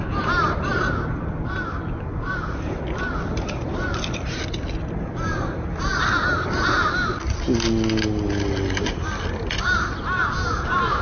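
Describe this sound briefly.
Crows cawing over and over, short calls following each other quickly.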